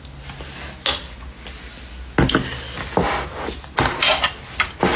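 Tableware clatter: a syrup bottle set down and a fork and plate handled, several sharp knocks and clinks spread out, the sharpest about a second in and about four seconds in.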